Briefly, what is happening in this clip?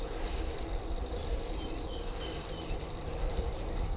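Road bicycle on 25 mm Continental Gatorskin tyres rolling over rough pavement: a steady rumble and rattle from the tyres and frame, with wind on the microphone.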